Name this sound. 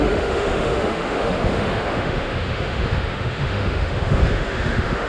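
ocean surf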